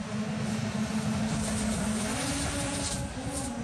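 Drag racing car's engine running hard at high revs, its pitch stepping up about two seconds in and holding there.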